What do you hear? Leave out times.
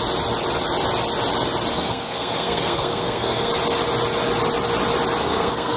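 Large rooftop HVAC equipment running: a steady, even drone of fan noise with a low hum underneath.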